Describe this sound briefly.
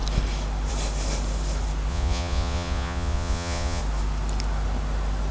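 Scratchy rustling of a wired earphone microphone and cable rubbing against clothing as the head moves, in short patches over a steady low electrical hum.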